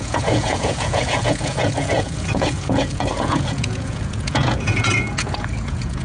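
Metal spatula scraping and clinking over and over on a hot flat griddle, over a steady sizzle of frying oil.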